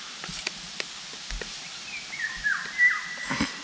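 Small clicks and knocks from handling a plastic PVA stick tube and plunger, with a bird calling in the background from about halfway through: a few short falling whistles, then a held note.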